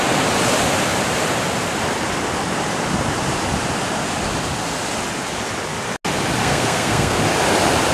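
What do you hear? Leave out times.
Caribbean Sea surf breaking and washing over a rocky shore.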